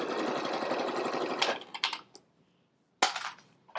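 Juki sewing machine stitching a seam through layered fabric at speed for about two seconds, then stopping. A short clack follows about three seconds in.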